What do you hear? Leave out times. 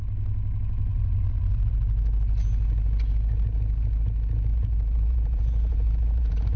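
Go-kart engine running, picked up by a camera mounted on the kart as a loud, steady low rumble.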